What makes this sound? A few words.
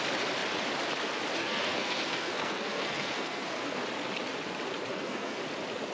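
creek water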